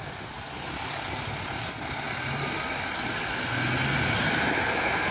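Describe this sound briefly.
Detroit Diesel Series 60 inline-six diesel of a 2001 American LaFrance Eagle tower ladder truck pulling away and driving past.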